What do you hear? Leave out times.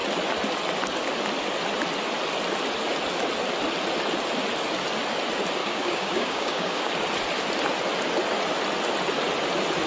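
Shallow river running over rocks, with rain falling on the water; a steady, even hiss.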